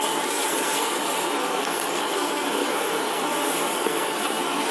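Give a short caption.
Steady even hiss from a running induction cooktop, with a few faint taps from a silicone spatula stirring thick semolina dough in the pan.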